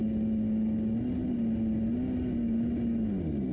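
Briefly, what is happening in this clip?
Radio-controlled Zlin Z50 model plane's .46-size engine running at a low taxi throttle, with a couple of short blips.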